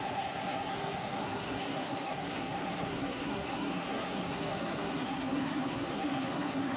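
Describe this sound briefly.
Tractor engine running steadily under load while driving a side-arm flail mower cutting ditch-bank vegetation, with a steady high whine over the engine.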